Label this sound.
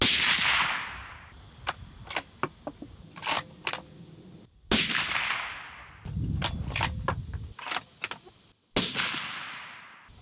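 rifle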